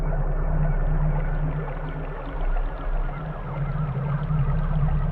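Soft water sounds from a sit-on-top kayak being paddled along, with many small bird chirps in the background.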